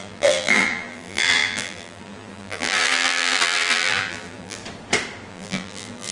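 A small electric grinder is knocked and clicked a few times as it is handled, then runs for about a second and a half. It is giving a paste of cilantro, mint, green chilies and a little yogurt a final short burst of grinding. A few light taps follow.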